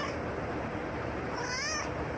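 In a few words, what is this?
cat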